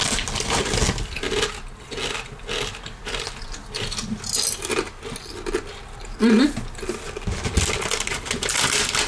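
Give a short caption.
Potato chips crunching as two people chew them.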